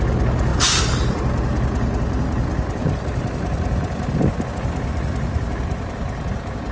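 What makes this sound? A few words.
truck engine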